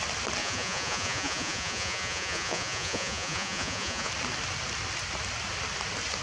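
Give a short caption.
Steady rain falling on forest foliage, an even hiss.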